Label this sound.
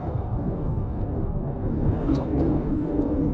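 motor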